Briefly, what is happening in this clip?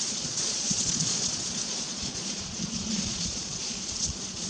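Loose shingle crunching under footsteps and the wheels of a four-wheeled electric barrow, a dense patter of small clicks that fades steadily as they move away.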